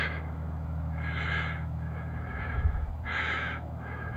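A person's breathing close to the microphone, short hissy breaths in and out about once a second, the stronger and weaker breaths alternating, over a faint steady low hum.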